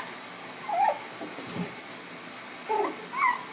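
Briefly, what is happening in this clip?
Five-week-old Chinese Crested puppies whimpering as they play-fight.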